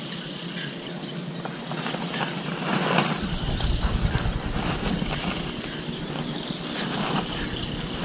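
Insects calling around a pond in repeated high-pitched trilling pulses, about one every second or so. A low rumble joins about three seconds in, with a few soft clicks of handling just before it.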